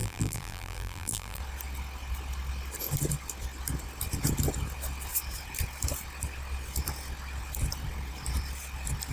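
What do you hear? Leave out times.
Computer keyboard typing: irregular key clicks in quick runs with short pauses.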